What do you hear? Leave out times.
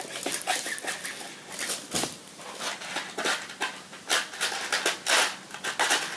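Scattered clicks, taps and rustles of lamp parts being handled and fitted together by hand.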